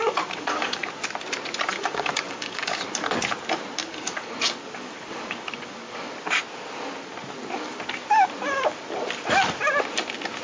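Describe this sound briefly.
Puppies play-fighting: many short, high squeaks and whimpers, in bunches, with scuffling and light clicks of paws on the crate floor.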